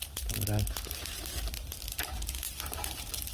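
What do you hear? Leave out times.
Rapid, irregular crackling and crinkling clicks from handling salt-crusted grilled tilapia on a hot charcoal grill and laying them on banana leaves.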